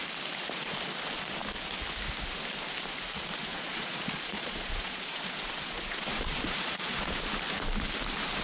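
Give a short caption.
Footsteps through wet fallen leaves on a forest trail.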